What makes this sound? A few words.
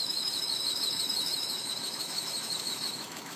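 car engine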